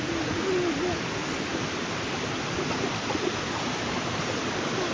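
Steady rush of water flowing over rocks in a shallow stream fed by a small waterfall, an even hiss with no breaks.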